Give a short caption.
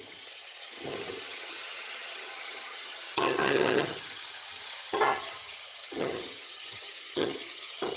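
Potato and cauliflower pieces frying in oil and masala in a kadai.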